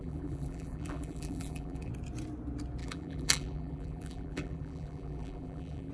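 Light clicks and rustles from toy cars being handled and set among other toy cars on a foil sheet, with one sharp click about three seconds in, over a steady low room hum.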